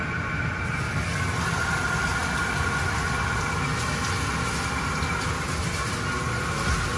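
Whole spices (cinnamon stick, cardamom, star anise) sizzling in hot oil in a wok as they are fried to release their aroma, the sizzle growing louder about half a second in. Underneath runs a steady low mechanical hum.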